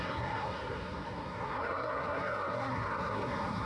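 Siren wailing: its pitch falls slowly, climbs again about one and a half seconds in, then falls slowly again.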